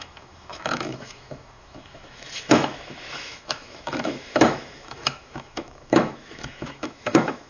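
Knipex pliers gripping a finish nail and rocking against a pine board to lever it out: a series of sharp clicks and knocks, the loudest about two and a half and four and a half seconds in.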